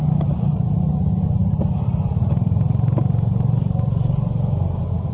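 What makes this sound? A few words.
engine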